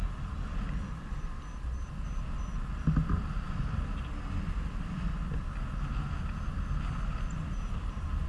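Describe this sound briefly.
Airflow buffeting an action camera's microphone in paraglider flight: a steady low rumble of wind noise.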